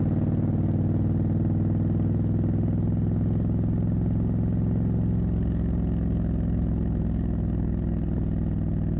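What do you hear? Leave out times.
Triumph Scrambler 1200 XC's 1200 cc parallel-twin engine running steadily as the motorcycle cruises, heard loud and close from the rider's position.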